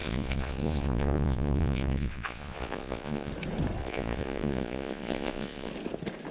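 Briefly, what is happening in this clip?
Mountain bike rolling over a rough dirt track: tyre noise with frequent rattles and knocks over bumps, and wind buffeting the microphone.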